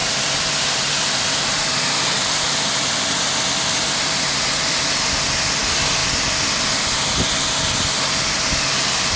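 Pressure washer running steadily: the hard hiss of its water jet spraying onto grass over the steady hum of its pump motor.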